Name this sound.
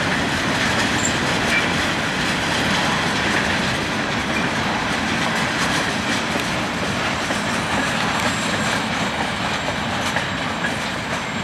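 freight train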